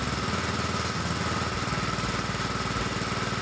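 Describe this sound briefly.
Pressure washer with a small engine driving its plunger pump, running steadily at a constant speed with a fast, even pulse and a steady high tone, while its jet sprays water.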